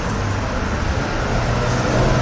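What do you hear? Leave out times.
A car driving past close by.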